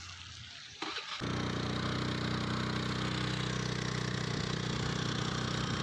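Scooter engine running steadily with an even low note, coming in abruptly about one and a half seconds in, over a steady hiss.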